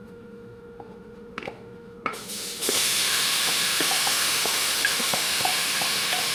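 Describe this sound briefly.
Chopped onions sizzling in hot oil in a non-stick pot.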